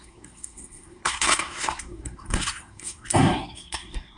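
Handling noise from a Nokia phone charger's thin cable being worked in the fingers: short scratchy rustles with a few sharp clicks in between, the loudest click near the end.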